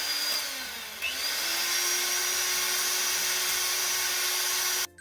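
Cuisinart electric hand mixer running at speed, its beaters whisking eggs and sugar while melted chocolate is poured in. The motor pitch dips and recovers about a second in, then holds steady until the mixer cuts off near the end.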